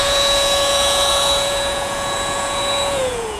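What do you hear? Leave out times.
Chemical Guys ProBlow handheld electric blower running at full speed while blowing water off a car windshield: a steady motor whine over rushing air.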